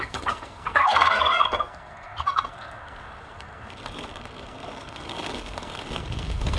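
Domestic tom turkey gobbling: one loud rattling gobble about half a second in, with a few shorter calls just before and after it. A low rumble rises near the end.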